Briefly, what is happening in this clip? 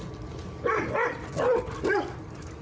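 Dog barks during rough play.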